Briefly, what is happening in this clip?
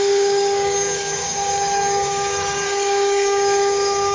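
Multi-spindle CNC wood router with eight spindles carving relief panels in a wooden board together: a steady high whine from the spindles over a constant hiss.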